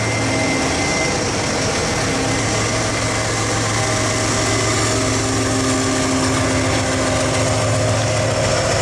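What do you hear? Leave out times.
GE ES43BBi diesel-electric freight locomotives running past, their diesel engines giving a steady low drone with a few humming tones above it and the rumble of the train.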